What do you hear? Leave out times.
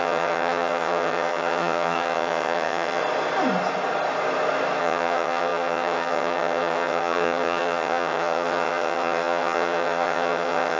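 Hair dryer running steadily.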